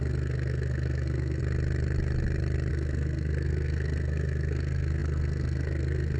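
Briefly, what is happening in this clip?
Engine on a brush fire truck running steadily at a constant speed, a deep even hum.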